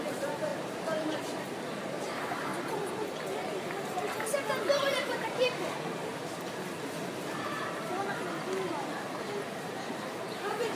The Western wall. Where "the divine presence is always present"
22 October 2013